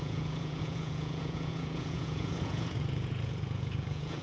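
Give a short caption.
Motorcycle engine running steadily while riding along a road, with wind and road noise.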